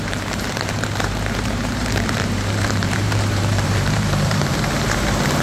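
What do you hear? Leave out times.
Rain pattering, with many small drop clicks.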